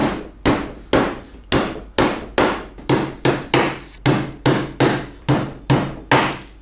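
Hammer driving nails into the wooden walls of a beehive super: a steady series of sharp strikes, about two a second, each with a short ring.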